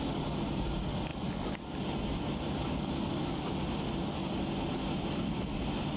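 Cabin noise of a Boeing 737-800 taxiing after landing: the steady hum of its CFM56 engines at idle over the low rumble of the landing gear rolling on the taxiway. A couple of brief knocks come about one and a half seconds in.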